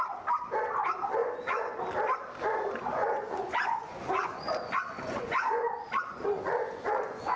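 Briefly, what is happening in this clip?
A large pack of dogs crowding around their food, many barking and yelping over one another in short overlapping calls.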